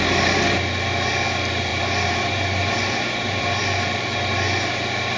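Steady low hum with an even faint hiss from a reef aquarium's running pumps, unchanging throughout.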